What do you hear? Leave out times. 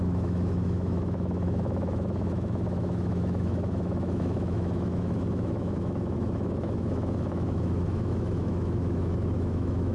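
Piston-engined light helicopter's engine and rotors running, heard from inside the cabin as a steady low drone.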